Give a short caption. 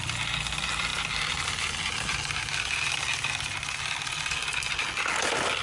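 Small electric motor and gearbox of a plastic remote-control toy dump truck whirring as it crawls over dirt, its plastic body rattling.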